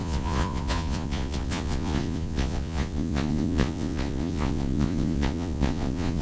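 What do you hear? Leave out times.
Footsteps on a muddy dirt track: a string of irregular crunching, squelching steps over a steady low rumble.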